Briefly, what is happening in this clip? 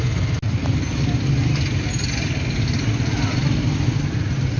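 Motorcycle engines running close by in a crowded street, a steady low drone with faint voices of people around.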